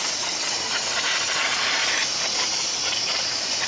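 Transmission fluid trickling and dripping from the BMW 320d GT's exposed automatic-transmission valve body into a drain collector, with its oil pan removed to drain the old fluid: a steady hiss-like noise with faint irregular drip ticks.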